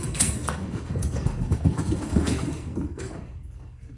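A cat and a corgi chasing each other through a house: quick, irregular patter and thuds of running paws on the floor, with a sharper knock about half a second in.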